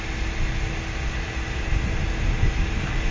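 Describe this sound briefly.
Steam locomotive CFL 5519 standing and simmering.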